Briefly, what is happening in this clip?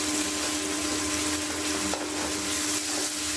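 Chopped onion and garlic sizzling in hot oil in a kadhai while a metal spatula stirs and scrapes them, with small clicks of metal on metal. A steady low hum sits underneath.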